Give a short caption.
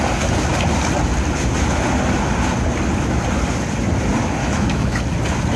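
Dockside harbour ambience: wind on the microphone and water lapping against the pier, with a few light knocks.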